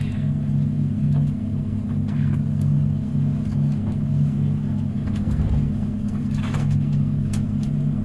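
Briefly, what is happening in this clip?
Inside a passenger train carriage: a steady low hum from the train's running gear, with a pulsing drone underneath and a few faint clicks scattered through.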